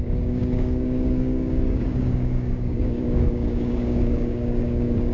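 Honda CBR600RR inline-four engine through a Leo Vince exhaust, running at a steady cruising speed with an even engine note over a low rumble. The note shifts slightly about two seconds in.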